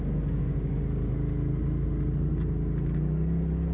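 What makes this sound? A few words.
UTV engine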